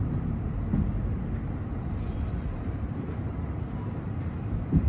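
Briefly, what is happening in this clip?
R68 subway car heard from inside, slowing into a station and coming to a stop, a steady low rumble of wheels and running gear.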